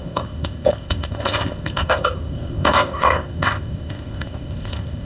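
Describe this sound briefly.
Raw chicken feet tipped from a plate into a stainless steel pot of water.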